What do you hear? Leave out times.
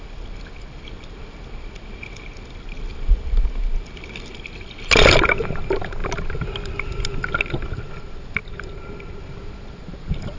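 Water sloshing and gurgling around a spearfisher's camera going from the surface to under water.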